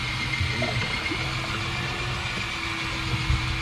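Boat's outboard motor idling steadily, a continuous low hum with a faint steady whine above it.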